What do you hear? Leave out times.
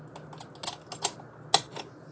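Metal clicks and taps as a bobbin case is fitted into a vintage sewing machine.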